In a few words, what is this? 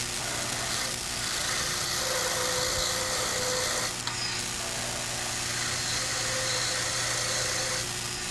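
wood lathe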